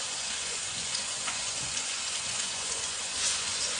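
Thin-sliced pork belly sizzling as it fries: a steady hiss with a few faint pops.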